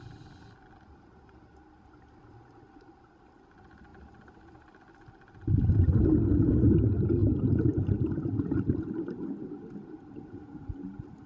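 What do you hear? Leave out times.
Scuba diver breathing through a regulator underwater.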